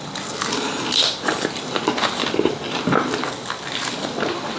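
A person biting and chewing a chicken wing close to the microphone, with irregular small crunches and clicks.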